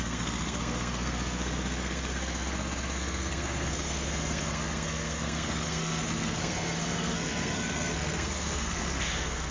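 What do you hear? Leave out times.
Ursus C-330M tractor's two-cylinder diesel engine running steadily, its pitch shifting slightly a few times.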